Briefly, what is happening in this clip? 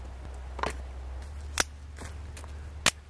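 Axe chopping wood.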